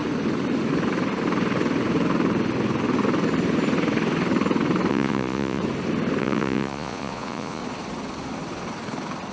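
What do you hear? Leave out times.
CH-53E Super Stallion heavy-lift helicopter running on the ground, a steady rotor and turbine noise whose loudness and tone shift abruptly a few times.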